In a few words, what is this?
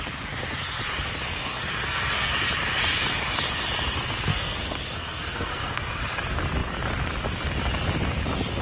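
aircraft engine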